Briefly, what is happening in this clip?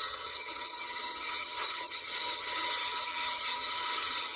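Parkside PDOS 200 bench grinder grinding the tip of a thin steel rod against its stone wheel.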